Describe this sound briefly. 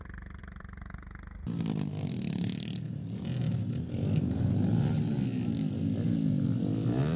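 Motocross bikes revving hard through a dirt corner, engine pitch rising and falling again and again as riders pass one after another.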